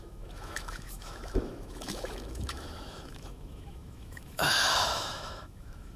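A person's loud sigh, a rush of breath close to the microphone lasting about a second, starting about four and a half seconds in, with a faint handling knock earlier.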